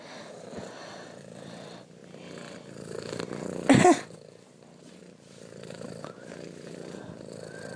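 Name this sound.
cat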